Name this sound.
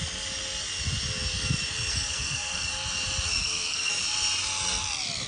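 electric motor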